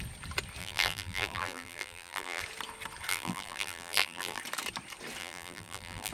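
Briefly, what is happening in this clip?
Giant otters chewing and crunching whole fish: a dense, irregular run of wet crunches and sharp clicks as teeth bite through flesh and bone.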